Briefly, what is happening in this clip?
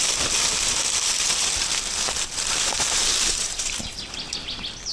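Rustling and crackling of grass and dry leaf litter as hands reach in and twist a bolete mushroom out of the forest floor.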